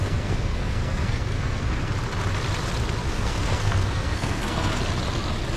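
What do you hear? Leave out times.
Off-road vehicle driving on a dirt trail: a low engine hum.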